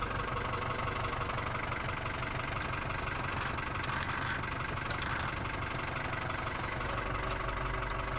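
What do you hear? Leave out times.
Farm tractor's diesel engine idling steadily, with a few light clicks over it.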